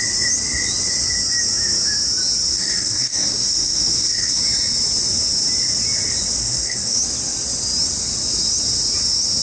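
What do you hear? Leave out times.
Steady, shrill chorus of crickets.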